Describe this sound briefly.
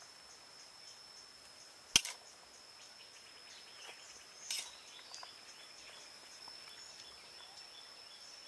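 A steady, high-pitched insect trill runs throughout.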